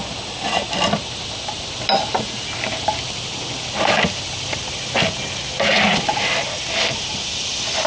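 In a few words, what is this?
drawknife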